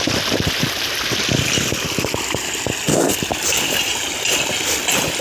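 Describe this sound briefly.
Irrigation water pouring from small tubes in a black pipe into the furrows of a garlic field: a steady trickling rush. Through it come irregular dull knocks of a hoe chopping into the soil.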